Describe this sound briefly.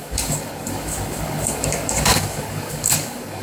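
A small Phillips screwdriver working screws out of a laptop's plastic top case.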